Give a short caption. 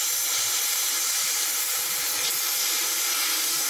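Plasma cutter's arc hissing steadily as it cuts the silent block out of a steel suspension arm.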